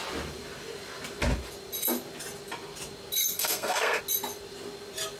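Kitchen clatter as things are handled at the counter: one sharp thump about a second in, then a smaller knock and a cluster of clinks and knocks a couple of seconds later.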